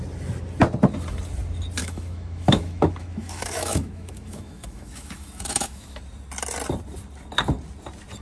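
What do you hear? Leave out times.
Steel brick trowel scraping and spreading sand-and-cement mortar along the top of a brick wall, with repeated sharp taps and knocks of the trowel against brick as bricks are laid.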